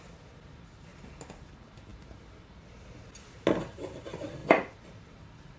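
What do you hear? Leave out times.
Marking out on a workbench: a steel ruler and metal square set down and shifted with light metallic clinks, a wooden block knocked and moved on the bench top, and a pencil scratching along the ruler.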